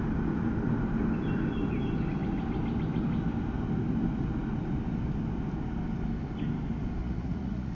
00:25 Berlin, Buch, Mittelbruch / Torfstich 1 - pond, wetland ambience
Deutschland, 16 May 2021